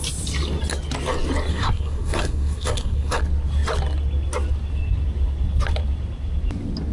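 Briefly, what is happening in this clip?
Small plops and drips of water against a small boat's hull, heard as irregular sharp clicks over a steady low hum.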